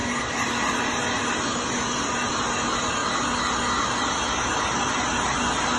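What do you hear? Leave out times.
Heat gun blowing hot air to dry wet watercolour paint.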